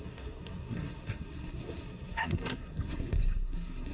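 Water sloshing around a small fishing boat over a faint steady hum, with a sharp knock about three seconds in.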